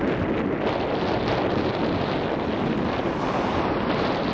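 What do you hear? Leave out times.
Wind buffeting the camera microphone: a loud, steady rush of noise with a fluttering low rumble.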